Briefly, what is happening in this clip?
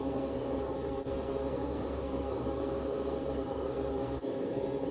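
An airbrush spraying with a steady hiss of air over the constant hum of a running motor.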